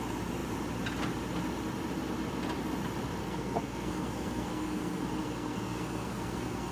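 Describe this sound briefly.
JCB backhoe loader's diesel engine running steadily while the backhoe works a rock pile, with a few light knocks scattered through.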